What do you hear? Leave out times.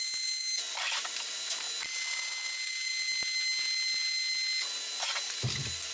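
Pulsed MIG welder arc on thick steel: a steady buzzing hum over a hiss.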